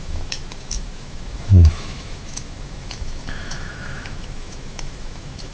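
Steel tweezers clicking and tapping against small plastic model-kit parts while a tiny part is fitted into a cockpit tub: a few faint, separate clicks over near silence.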